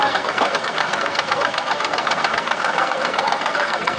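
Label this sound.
tractor engine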